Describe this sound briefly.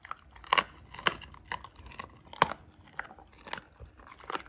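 A chocolate Labrador chewing and crunching food close up: a long run of irregular bites and crunches with brief pauses.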